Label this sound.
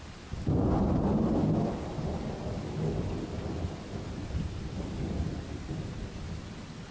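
thunder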